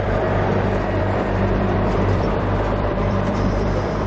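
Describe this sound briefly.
Diesel semi-truck engines running.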